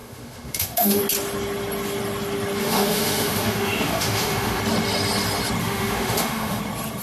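Metal lathe starting with a click about half a second in, then running steadily with its chuck spinning, a constant mechanical hum with a steady tone.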